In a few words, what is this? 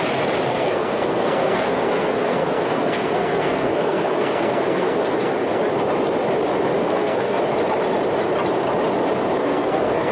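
train wagons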